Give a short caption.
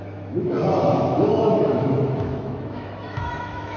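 Basketball bouncing on a hardwood court during play in a large, echoing gym.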